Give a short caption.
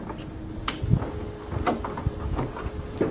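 Scattered light clicks and knocks with a couple of dull thumps as the diesel mini tractor puller is handled and readied, its engine not yet running.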